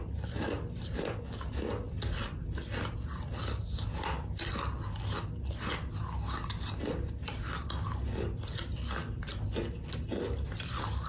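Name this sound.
chewing clay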